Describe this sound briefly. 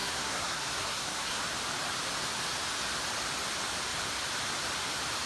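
Waterfall pouring down a rocky gorge: a steady, even rush of falling water.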